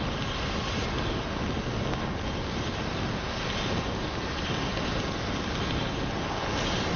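Steady road noise of a car driving on a wet road in heavy rain: a low rumble with a continuous hiss of tyres on wet pavement.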